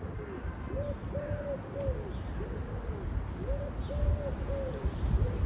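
Wolves howling together: several overlapping voices in short rising-and-falling howls at close pitches, repeating a few times a second, over a low rumble.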